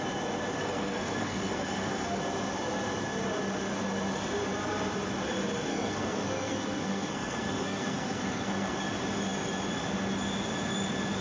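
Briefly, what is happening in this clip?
Coupled E2- and E3-series Shinkansen train slowing as it passes along the platform.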